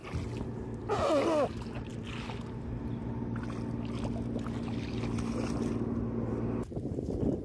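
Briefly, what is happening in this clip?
Steady low motor hum running evenly.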